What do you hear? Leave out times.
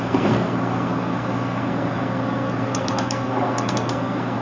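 Short runs of quick clicks from a computer being operated by hand, a few clicks at a time.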